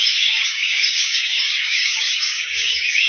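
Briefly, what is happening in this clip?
Many birds chirping and chattering together in a dense, steady high-pitched chorus, with a few soft low thumps underneath.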